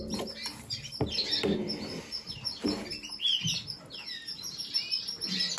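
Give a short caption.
Canaries chirping and twittering.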